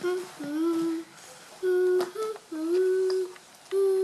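A girl humming a tune with her mouth closed, a string of held notes each lasting around half a second to a second, with a short sharp click about halfway through.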